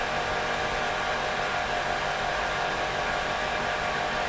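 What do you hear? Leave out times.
Steady whir and hum of the running PDP-11/03's cooling fan and power supply, with several steady tones.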